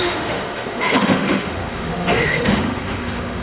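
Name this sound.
forklift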